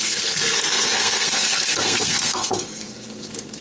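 Vegetable stock poured from a stainless steel stockpot into a plastic colander in a sink, a steady splashing pour that tapers off to dribbles about three seconds in.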